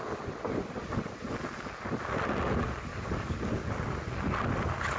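Wind buffeting the microphone in gusts, an uneven rumbling hiss that swells about halfway through and again near the end.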